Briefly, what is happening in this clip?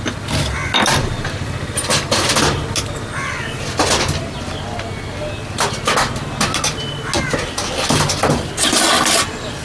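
Scattered clicks and taps from a computer power supply's circuit board and a soldering iron being handled while a filter capacitor is desoldered.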